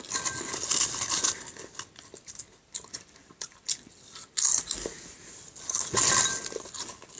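Potato crisps being bitten and chewed, a run of small, irregular crunches.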